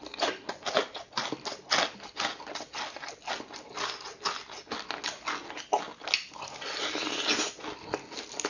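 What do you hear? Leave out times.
Close-miked eating.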